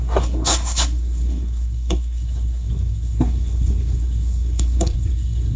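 Small sharp clicks and taps as a desoldering tool works the solder joints of a circuit board, several in the first second and a few spaced ones after, over a steady low hum.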